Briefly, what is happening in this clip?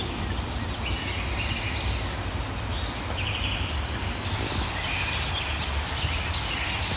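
Birds chirping and singing in short, high calls repeated throughout, over a steady low rumble of distant traffic.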